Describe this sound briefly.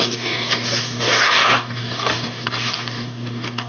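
Handling of a VHS tape and its case.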